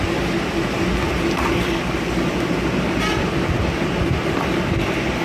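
Steady low background hum with a few short sharp clicks, about one and a half and four and a half seconds in, from Hot Wheels plastic-and-card blister packs being handled.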